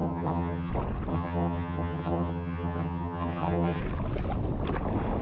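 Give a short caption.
Strong wind rumbling steadily on the microphone out on the sea, with many short knocks or splashes through it.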